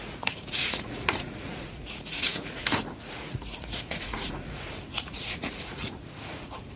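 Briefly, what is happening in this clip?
Paper pages of a thin printed workbook being turned and handled: quiet, repeated rustles and flicks of paper, with a few sharper snaps of a page.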